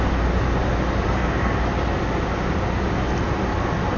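Steady room noise from fans and ventilation: an even low hum and hiss with a thin, steady high tone.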